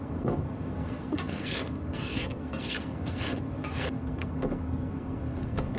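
Silicone spatula scraping around a stainless steel stand-mixer bowl of batter in about five quick strokes, over a steady low hum, with a single knock about half a second in.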